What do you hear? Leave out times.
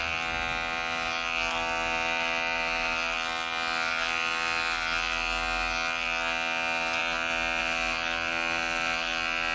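Electric hair clippers buzzing steadily while cutting short hair.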